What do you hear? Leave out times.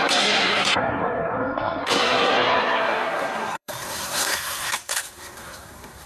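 Skateboard riding and tricks.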